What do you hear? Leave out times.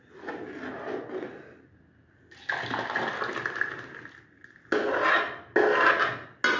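Steel ladle scraping and clanking against an aluminium cooking pot as thick kadhi is scooped and poured into a steel bowl, with wet splashes of the liquid.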